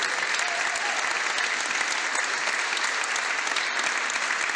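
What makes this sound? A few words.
applause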